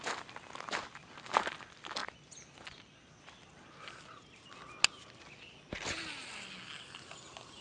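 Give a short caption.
Buzzbait being cast and reeled back from the bank.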